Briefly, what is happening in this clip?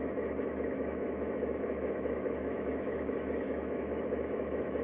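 Diesel locomotive engine sound idling steadily with an even low throb, coming from the HO scale model diesel.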